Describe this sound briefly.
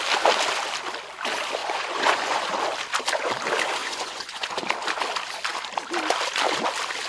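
Water splashing and sloshing as a person wades and thrashes through a shallow muddy pond, sweeping the water with his hands. It comes in a run of uneven splashes with sharp spatters throughout.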